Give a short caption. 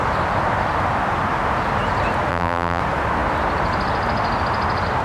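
Steady outdoor background noise, an even hiss like distant traffic.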